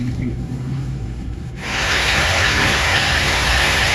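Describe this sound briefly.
A few sharp metal clinks of hand tools on the pump's brass fittings.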